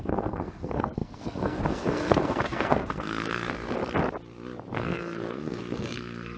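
Wind buffeting the microphone, then an off-road rally motorcycle's engine revving hard as the bike comes past, breaking off briefly about halfway through and climbing again in pitch with each gear.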